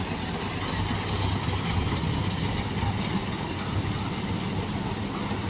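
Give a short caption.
Harvesting machine running steadily: a dense mechanical clatter over a low engine hum.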